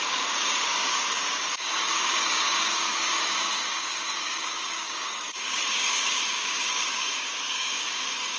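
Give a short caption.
Jewellery bench work on cast 9k gold parts, in several short cuts. First a run of rapid, even back-and-forth hand-tool strokes on the metal.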